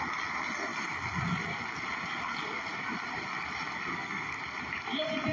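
Audience applauding steadily in a large hall.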